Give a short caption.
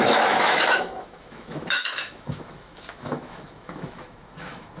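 Clutch springs and bolts clinking and rattling as a hand rummages them out of a parts tray.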